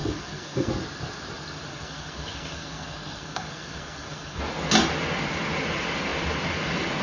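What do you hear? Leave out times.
Festival dumplings deep-frying in a pot of hot vegetable oil, a steady sizzle, with sharp clicks of metal tongs against the stainless steel pot now and then.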